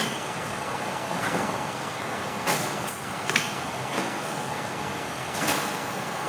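Steady hum of a mochi-dough sheeting machine and its conveyor. About six sharp metallic clanks and sliding knocks fall at uneven intervals, as the metal trays are handled.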